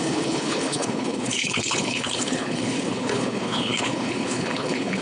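Close mouth sounds of eating and drinking: a cluster of wet clicks and smacks about one and a half to two and a half seconds in, then a short sip from a mug near four seconds, over a faint steady background hum.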